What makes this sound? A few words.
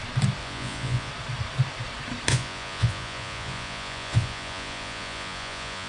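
computer clicks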